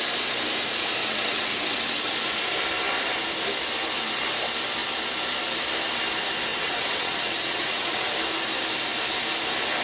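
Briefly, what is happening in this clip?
Walkera Dragonfly 22E radio-controlled electric helicopter running with its main rotor spinning.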